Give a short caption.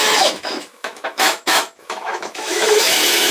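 Cordless drill driving screws into the wooden table frame in many short trigger bursts, its motor whine rising and falling as each screw runs in and seats.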